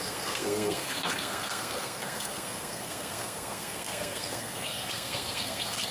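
Outdoor background with a bird chirping: a quick series of short, high chirps begins about four and a half seconds in, over a few scattered faint clicks.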